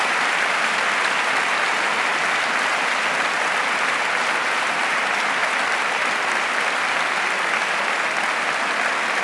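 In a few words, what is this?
audience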